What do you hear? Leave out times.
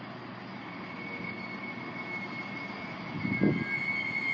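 DB Class 642 Desiro diesel multiple unit running in slowly on its diesel engines.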